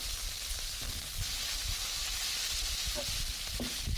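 Fish sizzling as it fries in oil in a metal wok, a steady hiss. Near the end, a few sharp clinks of a fork and spatula against the wok as the fish is pulled apart.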